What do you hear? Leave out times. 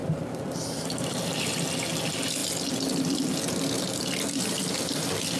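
Water running from a kitchen tap.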